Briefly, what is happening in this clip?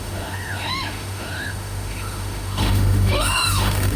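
Newborn kittens mewing.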